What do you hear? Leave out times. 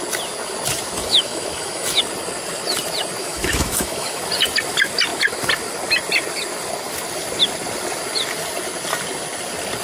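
Machete chopping weeds: scattered sharp chops and knocks at irregular intervals.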